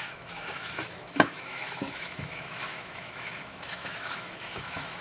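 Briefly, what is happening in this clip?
Plastic-gloved hands rubbing and squishing raw whole chickens on a plate: soft wet squelching and glove crinkling with scattered sharp clicks and taps.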